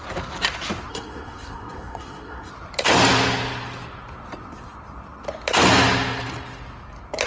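Isaberg Rapid A106 electric stapler firing three staples, each a sharp clack followed by a ringing tail of about a second, spaced a couple of seconds apart as the paper is moved along between strokes.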